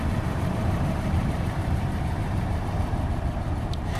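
Steady low rumble of a car engine idling, with no change in pitch or level.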